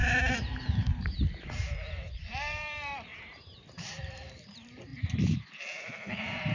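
Flock of sheep bleating, several calls overlapping, with one clear, drawn-out bleat about two and a half seconds in. A brief loud low rumble comes at the very start.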